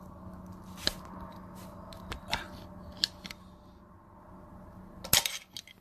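A few sharp metallic clicks and taps, the loudest about five seconds in, as a metal pick knocks against the valve springs and retainers in an open BMW N62 cylinder head, over a faint steady hum.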